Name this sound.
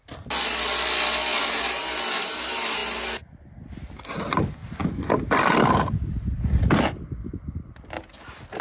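handsaw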